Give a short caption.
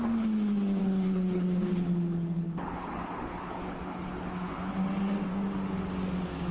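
Car engines passing at speed.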